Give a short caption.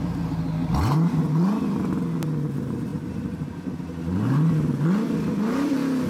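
A C4 Corvette's V8 starts and settles into a steady fast idle.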